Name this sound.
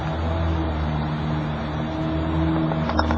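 motor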